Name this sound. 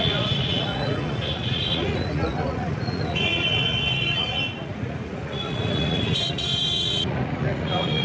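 vehicle horn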